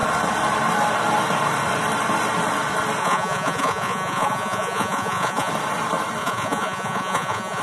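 Large conference-hall audience applauding in a standing ovation: dense, steady clapping, heard through a television's speaker.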